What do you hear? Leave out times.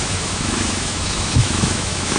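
Domestic cat purring faintly and steadily as it is stroked, a low pulsing rumble.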